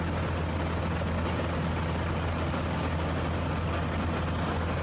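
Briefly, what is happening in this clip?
A light airplane's piston engine and propeller running steadily in cruising flight, heard from inside the cabin as a loud, even, low drone with no change in pitch.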